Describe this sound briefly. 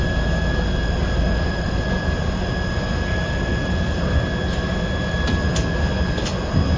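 Steady machinery drone with a constant high-pitched whine running over it, from equipment around an elevator control cabinet.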